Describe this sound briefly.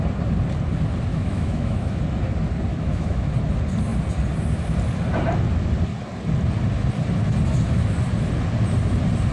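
Boat engines rumbling steadily and low while tugboats push a large passenger ship in to berth.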